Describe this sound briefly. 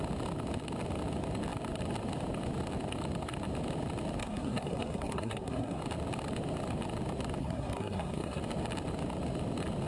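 Steady wind rush on a scooter-mounted microphone while riding at road speed, with the motor scooter's engine droning underneath.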